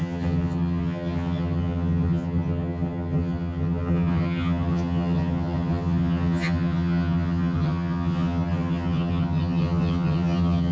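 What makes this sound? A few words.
engine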